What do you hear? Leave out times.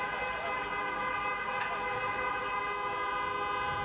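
A steady, unchanging chord of held tones over the chatter of a crowd in a large hall.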